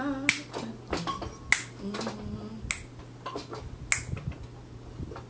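Four sharp finger snaps, evenly spaced a little over a second apart, with a short wavering hum of a voice at the very start and a steady low hum underneath.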